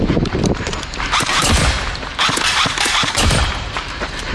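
Several short bursts of rapid fire from an MP5-style airsoft gun, each a quick string of sharp shots, the first about one and a half seconds in.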